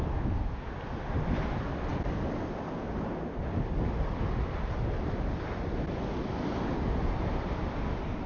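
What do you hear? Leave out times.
Surf breaking along an open beach, mixed with wind buffeting the microphone in a steady, loud rush.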